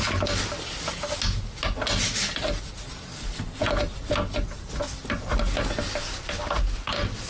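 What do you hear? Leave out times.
Mainshaft and countershaft gear stacks of a Honda Prelude manual transmission being wiggled and worked out of the case by hand: irregular metallic clicks and knocks, with gears scraping against each other and the case.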